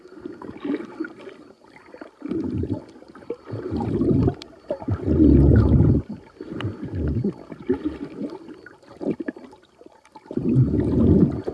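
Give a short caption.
Muffled underwater water movement against the phone.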